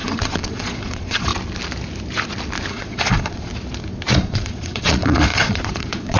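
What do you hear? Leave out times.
Thick cloud cream slime with green clay mixed in being stretched, folded and pressed by hand, giving soft tearing and crinkling sounds with irregular sharp pops.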